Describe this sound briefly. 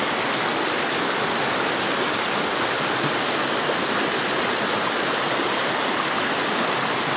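Floodwater flowing fast, a steady rush of moving water.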